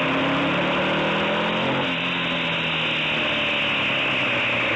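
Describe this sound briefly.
Motorcycle engine heard from on board, its revs climbing as it pulls out of bends and dropping away as it slows for the next, several times over, under a steady rush of wind and road noise.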